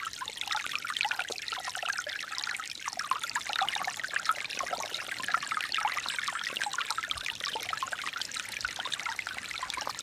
Soundscapes > Nature
Small snow melt rivulet entering beaver pond, Beaver Flats west of Bragg Creek, Alberta. April 4, 2025. 1200 MDT
Recorded April 4, 2025 1200 MDT at Beaver Flats Ponds west of Bragg Creek Alberta. Small snow melt trickle entering beaver pond. 15° C, sunny, low winds. Recorded with Rode NTG5 supercardoid shotgun microphone in Movo blimp on pole, deadcat wind protection. Mono. Low cut 100 Hz, normalization, content cuts, and fades in/out in Izotope RX10. Thankyou!
babbling, brook, creek, gurgle, trickle